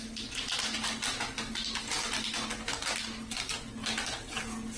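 Quick, irregular clicking and tapping of a spice container as coriander is added to the pan, several clicks a second, over a steady low hum.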